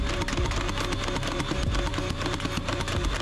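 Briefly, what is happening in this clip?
Motorized multi-barrel toy foam-dart machine gun firing on full auto: a motor running under a fast, even stream of clicks as darts feed from the belt and shoot out.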